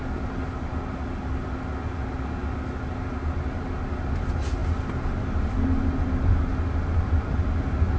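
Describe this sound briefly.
Cabin noise of an electric Jaguar I-Pace robotaxi driving along.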